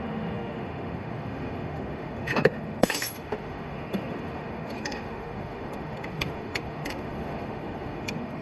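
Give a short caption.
Metal clinks and clanks of tools and a brake caliper being handled.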